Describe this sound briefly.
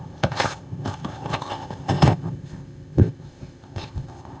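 Plastic shrink-wrap being torn off a cardboard trading-card blaster box and crinkled in the hands, with scattered sharp crackles and taps.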